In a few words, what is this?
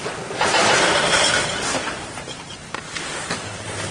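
rabbit cage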